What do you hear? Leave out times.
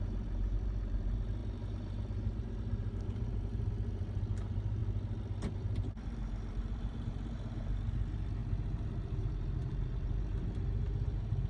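John Deere tractor's diesel engine running steadily, heard from inside the cab as a constant low hum.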